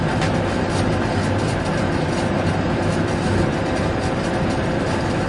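Steady hum and hiss of a running machine, even and unchanging.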